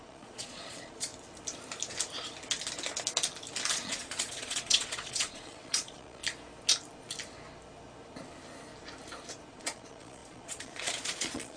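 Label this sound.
clicks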